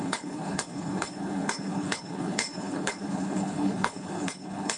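Ball-peen hammer striking a hot quarter-inch round steel bar on an anvil, with steady blows about twice a second, drawing out a taper. A steady low hum runs underneath.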